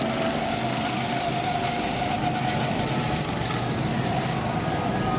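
Go-kart engines running on the track, a steady whine that holds one pitch.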